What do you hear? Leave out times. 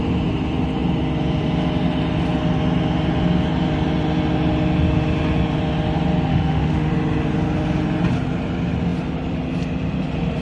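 Steady machinery drone from a horizontal hydraulic straw baler, its electric motor and hydraulic pump running, mixed with the diesel engine of the wheel loader feeding it straw.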